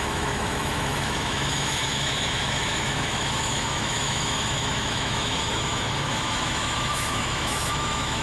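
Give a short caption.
Fire engines' heavy diesel engines running steadily, with the noise of the big trucks on the move and a hiss of air brakes.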